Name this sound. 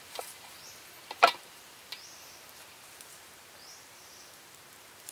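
pouring water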